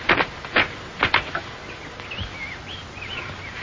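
A whip lashing, about five sharp cracks in the first second and a half, some in quick pairs. Faint bird chirps follow.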